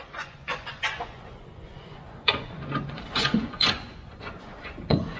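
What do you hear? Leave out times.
Hand tools and metal parts clicking and clanking in irregular knocks while work goes on at a car's radiator support.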